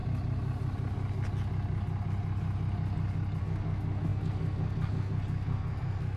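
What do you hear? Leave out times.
Engine running steadily at an even speed, a loud low drone.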